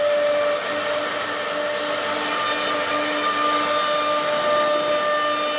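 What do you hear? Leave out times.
CNC router spindle cutting through a particleboard sheet: a steady whine over a rushing, hissing cutting noise.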